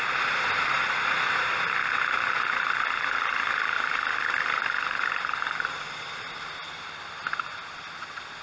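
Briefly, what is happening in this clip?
Steady wind and road rush on a helmet-mounted camera's microphone while riding a motorcycle, with no clear engine note.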